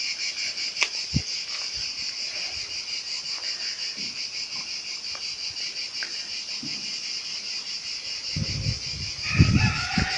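Steady chorus of insects buzzing with a fast pulse. Near the end come a few low thumps and some brief higher calls.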